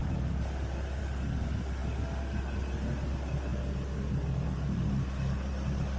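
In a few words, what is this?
boom lift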